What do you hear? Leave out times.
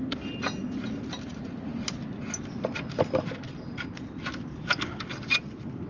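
Combination wrench clinking and clicking on the bolts of a motorcycle's exhaust pipe support bracket as they are undone: scattered light metallic ticks.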